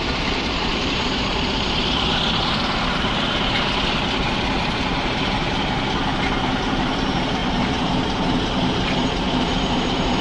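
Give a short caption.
A train running steadily: a continuous engine and running-gear drone with a whine that slowly wavers in pitch.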